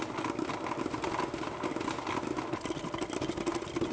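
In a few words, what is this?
stand mixer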